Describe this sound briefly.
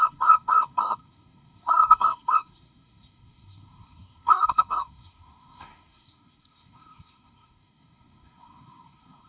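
Zebra dove (perkutut) calling: three bursts of rapid, evenly spaced staccato cooing notes, the first of about seven notes, the next two of about four each.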